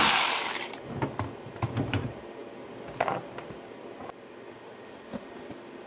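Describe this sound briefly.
Plastic centre-console trim around a manual gear shifter being worked loose with a plastic pry tool: clicks, knocks and rattles of plastic.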